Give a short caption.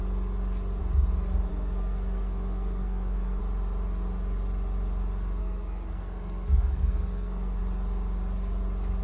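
Steady low mechanical hum, like a motor running.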